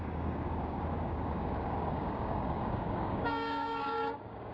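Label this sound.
train horn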